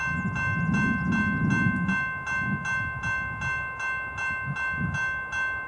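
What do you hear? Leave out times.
Railway level-crossing bell ringing steadily with fast, even strokes.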